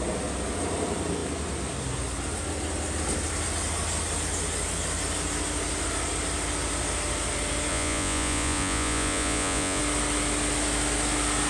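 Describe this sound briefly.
Jeep Grand Cherokee Trackhawk's supercharged 6.2-litre V8 idling steadily, heard up close in the open engine bay, with a steady high whine over the engine note.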